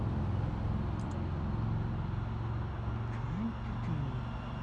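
Steady low rumble of motorway traffic mixed with a Thameslink Class 700 electric multiple unit approaching the platform. A short tone rises and then falls about three and a half seconds in.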